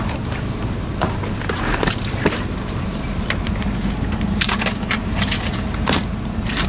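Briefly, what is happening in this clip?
Bottles of Starbucks iced coffee being handled and set onto cooler shelves.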